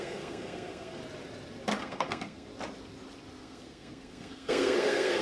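Canister vacuum cleaner winding down after being switched off, its motor whine falling in pitch, then a few sharp plastic clicks as parts are handled, and the motor starting up again abruptly near the end.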